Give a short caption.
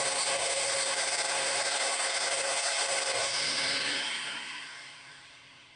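Corded electric string trimmer with a 3D-printed blade attachment, spinning freely in the air.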